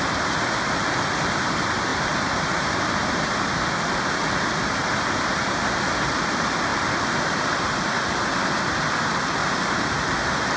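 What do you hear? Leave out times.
A creek in flood, its muddy water rushing across a submerged road crossing and churning into whitewater over the downstream edge: a loud, steady, unbroken rush.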